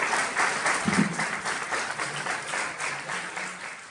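Audience applauding, many hands clapping together and fading away toward the end.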